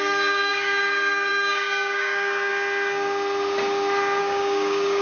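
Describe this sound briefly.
Multi-spindle 4-axis CNC wood router running, its row of spindles making a steady, high whine of several pitches at once while the bits carve wooden chair legs turning on rotary axes, over a noisy rasp of wood being cut.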